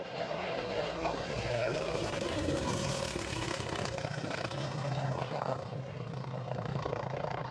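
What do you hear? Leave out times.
Grumman FM-2 Wildcat's Wright R-1820 nine-cylinder radial engine and propeller during a low pass.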